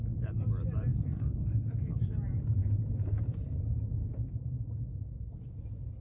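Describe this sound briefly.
Car driving, heard from inside the cabin.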